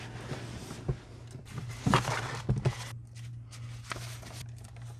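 Rustling and handling noise as a person puts on over-ear headphones and shifts in a fuzzy costume, loudest about halfway through. A steady low hum runs underneath.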